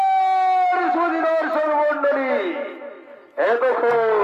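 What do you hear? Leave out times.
A man singing loudly in a high voice: one long held note.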